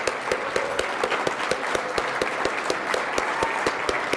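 Audience applauding steadily, with one person's hand claps close to the microphone at about five a second.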